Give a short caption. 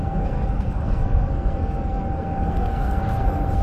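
Wind rumbling on the microphone by open sea, with a faint steady hum.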